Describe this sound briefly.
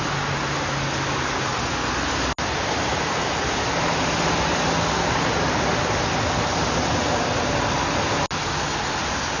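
Steady freeway traffic noise on wet pavement: tyres hissing through water as cars and semi-trucks pass, broken by a few brief dropouts.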